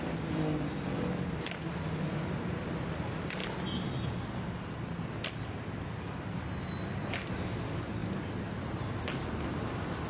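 Steady city traffic noise, with a sharp click or tap about every two seconds.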